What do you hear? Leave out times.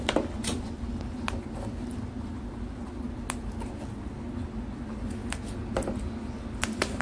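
Guinea pig biting and chewing a dried kabocha squash slice: a dozen or so small, irregular crunches over a steady low hum.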